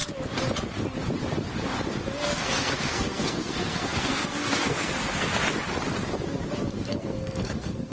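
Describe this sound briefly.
Steady wind noise buffeting the microphone aboard a sailboat under way, with the wash of water along the hull.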